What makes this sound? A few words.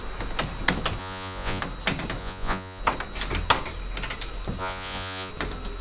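metal fittings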